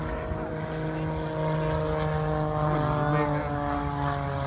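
Airplane engine drone from an aerobatic plane overhead, a steady tone slowly falling in pitch as it flies away, with voices in the crowd and a sharp click at the start.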